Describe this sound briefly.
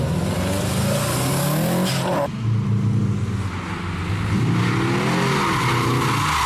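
Rally car engines revving hard through a tight corner, several cars one after another. The pitch climbs and drops again and again with throttle and gear changes, over tyre noise on the wet tarmac, and the sound switches abruptly from one car to the next at the cuts.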